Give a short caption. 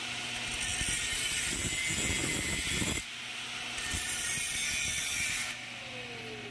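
Stick-welding arc crackling and hissing steadily as a 7018 electrode is run around a pipe-to-flange joint, with a few short breaks where the arc sputters.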